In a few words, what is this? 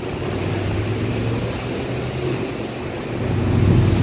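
boat engine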